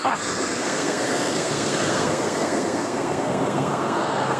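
Steady rush of ocean surf on the beach, with wind on the microphone. Two short vocal sounds at the very start.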